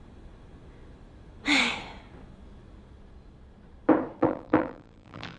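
Several sharp door knocks and thumps, three in quick succession about three and a half seconds in and one more shortly after, preceded by a single short breath about one and a half seconds in.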